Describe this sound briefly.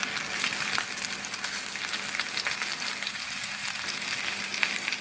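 Flour-dusted lamb shanks sizzling as they brown in a frying pan, a steady hiss with scattered small pops and crackles.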